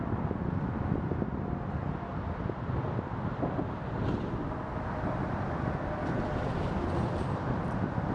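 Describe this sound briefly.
Steady engine rumble with a faint, slowly wavering hum.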